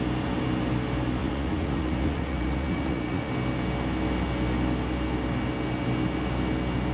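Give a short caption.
Boeing 757-200 cabin noise during the climb after takeoff: a steady drone of the jet engines and rushing air, with a low rumble under several steady hum tones, unchanging throughout.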